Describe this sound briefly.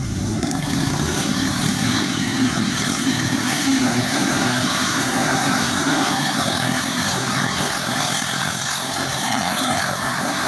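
Square-body pickup truck's engine working hard through a mud bog pit.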